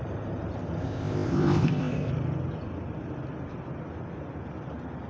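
Motorcycle riding along a road, its engine giving a steady low drone under road noise. About one and a half seconds in, another vehicle passes close by, swelling and then fading within about a second.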